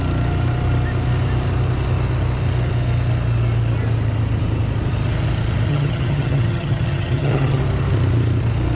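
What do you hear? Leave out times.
Honda Recon 250 ATV's air-cooled single-cylinder four-stroke engine running steadily under way on a dirt trail, with a steady low drone and the rush of wind and tyres.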